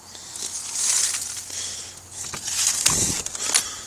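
Camper trailer door being unlatched and pulled open: rustling and handling noise, then two sharp clicks about three seconds in, three-quarters of a second apart, the first with a low thump.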